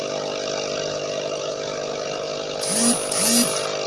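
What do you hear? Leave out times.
Aquarium air pump humming steadily, driving a stream of bubbles in the tank.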